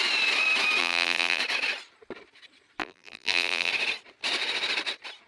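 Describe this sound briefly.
Electric drill boring a hole through a wooden tabletop.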